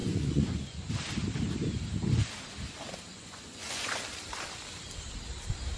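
Outdoor rustling with a heavy low rumble on the microphone for about two and a half seconds, then quieter, with a few faint rustles, while a man does pull-ups hanging from a tree branch.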